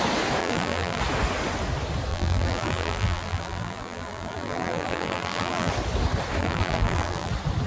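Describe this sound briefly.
Small waves breaking and washing up the sand.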